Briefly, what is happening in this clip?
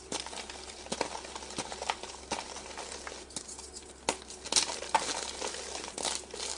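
Blocks of chalk being crushed and crumbled by hand: a dense run of dry crackles and crunches.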